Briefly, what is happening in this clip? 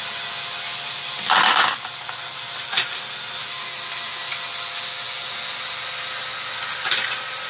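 A motorised LEGO Technic scissor lift running, with a steady gear whir and scattered clicking of plastic balls.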